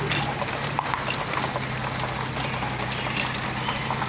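Towed pirate-ship float on its trailer rolling along: a steady low hum from the towing vehicle under a rumbling noise, with scattered clicks and knocks from the load and trailer, two sharp ones about a second in.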